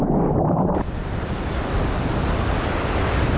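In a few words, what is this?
surf and wind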